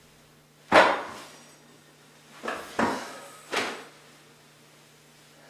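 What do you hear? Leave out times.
Four sharp knocks, each with a short ring after it.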